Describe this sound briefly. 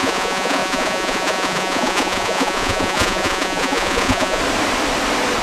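Steady whooshing of many graphics-card cooling fans on a GPU mining rig running under load with fans at about 80%, with a faint steady hum under the rush of air.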